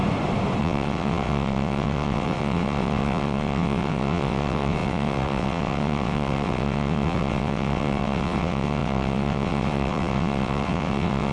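Flight-deck noise of a Boeing 767-300ER climbing after takeoff: a steady rush of airflow with a constant low hum beneath it.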